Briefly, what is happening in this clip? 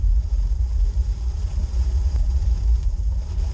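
Steady low rumble of a road bike rolling slowly uphill over a snow-covered forest road, tyre and frame vibration carried into the bike-mounted GoPro, with stretches of brighter hiss over it.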